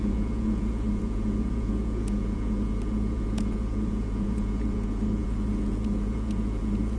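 Interior of an unmodernised 1965 EN57 electric multiple unit on the move: a steady low hum with a throbbing drone in it, faint steady whines above, and a few light clicks.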